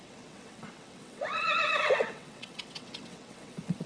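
A horse whinnying once: a wavering call just under a second long that rises at the start and drops away at the end, followed by a few faint light clicks.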